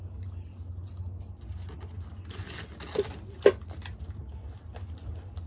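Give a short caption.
Close-miked eating sounds: tearing and chewing of paratha, with a few sharp crunchy snaps.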